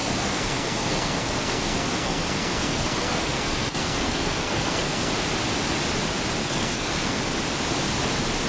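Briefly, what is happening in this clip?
A large waterfall, the Pailón del Diablo, pouring into its rocky gorge at close range: a loud, steady rush of falling water.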